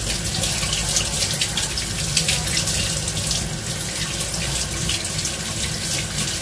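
Kitchen tap running steadily into a stainless steel sink, with irregular splashing as cut pieces of fish are rinsed and rubbed clean under the stream by hand.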